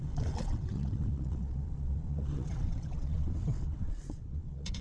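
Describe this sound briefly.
Steady low rumble of wind buffeting the microphone out on a boat.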